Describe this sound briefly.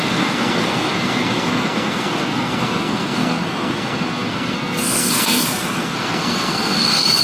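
Freight train of high-sided open wagons rolling past, wheels rumbling on the rails.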